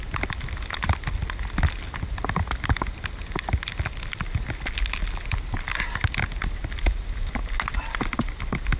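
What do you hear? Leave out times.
Raindrops striking the camera in a storm, many irregular sharp ticks, over a low rumble of wind on the microphone.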